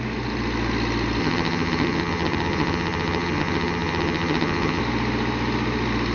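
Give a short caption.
Diesel engines of a Case 770 backhoe loader and a Mahindra Yuvo 415 DI tractor running steadily side by side while the backhoe loads earth.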